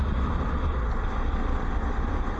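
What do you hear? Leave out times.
Racing go-kart engine heard onboard at speed, its pitch rising and falling with the revs through the corners.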